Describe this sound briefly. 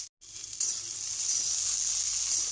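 Cubed potatoes and ridge gourd sizzling steadily as they fry in oil in a kadai.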